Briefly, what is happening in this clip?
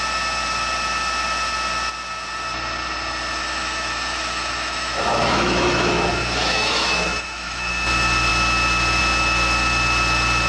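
Robotic fettling machine's abrasive cut-off disc and spindle motor running with a steady high whine over a low hum.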